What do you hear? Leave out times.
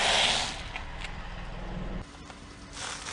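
Car tyre rolling over brittle wafer discs on asphalt and crushing them, a dry crackling crunch mixed with tyre noise. It comes in three stretches.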